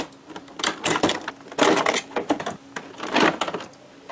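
Rigid clear plastic packaging tray cracking and clicking as it is handled and an item is pulled out of it: about half a dozen sharp, irregular cracks.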